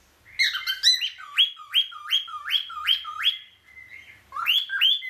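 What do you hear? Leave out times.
Cockatiel singing.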